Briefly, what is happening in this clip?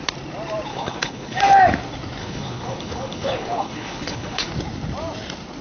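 Beaters calling out in short, repeated cries while driving pheasants out of cover.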